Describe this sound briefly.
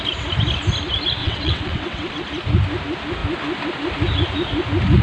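A decoy buttonquail calling.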